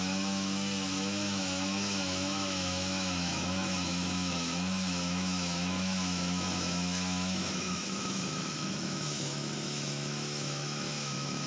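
Backpack brush cutter's small engine running at high speed while trimming grass, its pitch wavering slightly; about seven and a half seconds in, the engine speed drops and the sound turns rougher.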